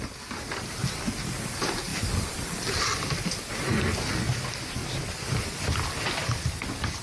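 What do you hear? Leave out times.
Cinema audience settling in their seats: scattered rustling, shuffling and small knocks.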